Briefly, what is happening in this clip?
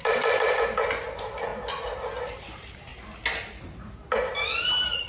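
Metal kitchen utensils clattering and scraping against a pan, with a couple of sharp knocks.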